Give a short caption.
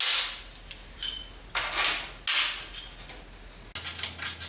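Metal tools and parts being handled on a perforated steel welding table: a string of sharp clinks and clanks, some ringing briefly.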